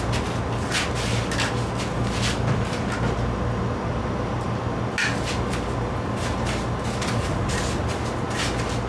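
Small clicks and rustles of a man handling small objects, with one sharp, louder click about five seconds in, over a steady low hum in a small room.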